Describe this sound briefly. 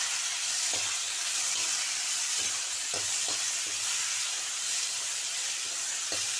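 Chopped green capsicum and tomato sizzling as they sauté in hot oil in a metal kadai, a steady frying hiss with a few faint clicks.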